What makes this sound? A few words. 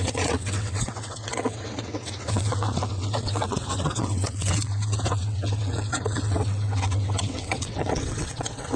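circuit board handling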